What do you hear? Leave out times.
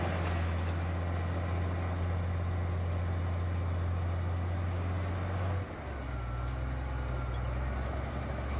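Heavy diesel engine of construction machinery running.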